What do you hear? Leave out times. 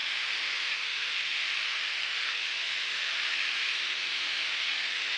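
Cabin noise of a Piper Archer single-engine light aircraft in flight: the piston engine and propeller running at a steady drone under a strong, even hiss of engine and airflow noise.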